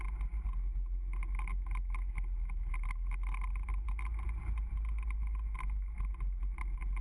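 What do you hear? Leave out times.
ATV engine running steadily as the quad rides over a rough dirt trail, with a constant low rumble.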